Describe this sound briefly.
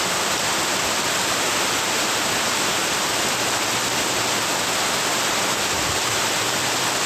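Heavy rain pouring down steadily: an even, unbroken rush of falling water.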